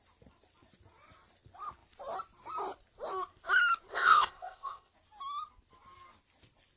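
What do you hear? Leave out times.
Puppies whining and yelping: a quiet start with faint scuffling.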